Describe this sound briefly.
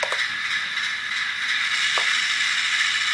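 Hornby OO gauge Class 08 diesel shunter model with sound, its small onboard speaker playing the shunter's diesel engine sound as the locomotive creeps along the track.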